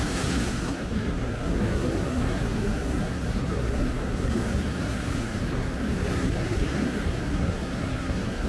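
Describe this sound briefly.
Big waves crashing onto the shore.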